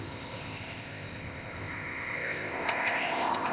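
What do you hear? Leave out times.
A motor or engine running steadily with a low hum.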